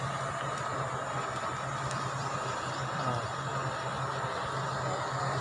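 A four-wheel-drive jeep's engine idling, a steady low hum with a faint hiss over it.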